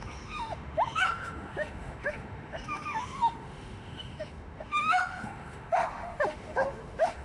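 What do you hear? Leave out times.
Black German Shepherd giving short, high-pitched yelping barks in quick clusters, each call falling in pitch, excited and straining toward the decoy's bite rag in protection training.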